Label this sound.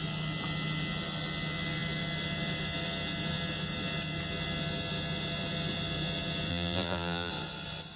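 ultrasonic cleaner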